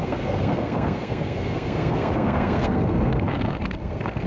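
Wind buffeting the microphone: a loud, gusting rumble with no steady tone in it.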